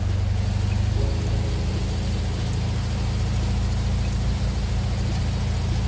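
Truck engine running steadily at low revs, a constant low hum heard close to the vehicle.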